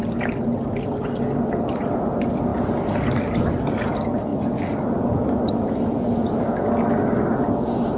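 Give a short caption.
Steady low hum with scattered small wet-sounding clicks and drips.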